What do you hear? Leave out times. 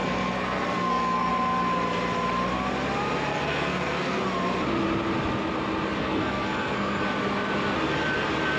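Wheel loader's diesel engine running while the machine drives, heard from the driver's seat, with a whine above the engine. The engine note steps up and down several times as it changes speed.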